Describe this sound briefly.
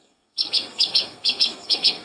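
A bird singing the same phrase over and over.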